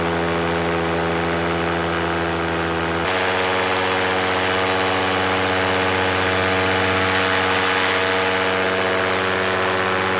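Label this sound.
aircraft engine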